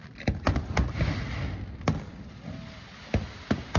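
Aerial fireworks shells bursting in an irregular string of sharp bangs, about seven in four seconds, over a continuous low rumble.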